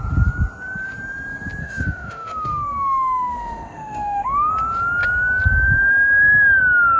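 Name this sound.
fire engine siren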